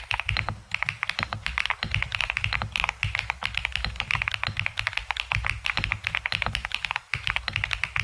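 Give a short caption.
Xinmeng M87 Pro mechanical keyboard with Z1 switches being typed on.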